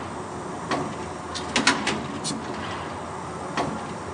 Stockum, Düsseldorf, Deutschland - düsseldorf, trade fair, hall 15
Inside hall 15 of the Düsseldorf trade fair during the DRUPA. The close up recorded sound of of a folder machine.
soundmap nrw - social ambiences and topographic field recordings
Düsseldorf, Germany